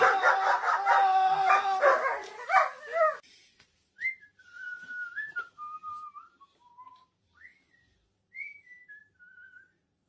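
A vacuum cleaner running with a steady hum while a man lets out loud, strained cries with the hose at his face; it cuts off suddenly after about three seconds. Then someone whistles a short tune of several notes, stepping down and then up again, over a quiet room.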